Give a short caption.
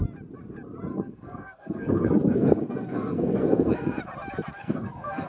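A flock of Canada geese honking, many calls overlapping continuously.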